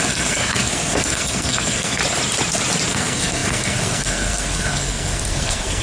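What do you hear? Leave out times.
Footsteps along a dirt trail and brushing through tall grass and shrubs, with many scattered sharp clicks and taps. Faint short bird chirps sound in the background.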